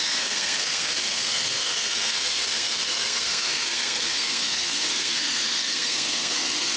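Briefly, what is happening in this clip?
Aerosol can of spray-on gotelé textured wall coating hissing in one long, steady spray through its cannula nozzle.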